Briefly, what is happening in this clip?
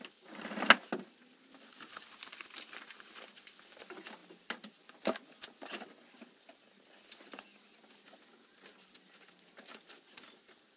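Folding metal soft-top frame and vinyl cover of a Midas roadster being fitted by hand: scattered clicks, knocks and rustles as the bows are raised and the cover is pulled over and fastened.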